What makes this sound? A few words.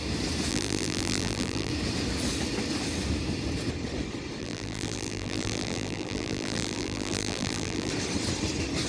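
freight train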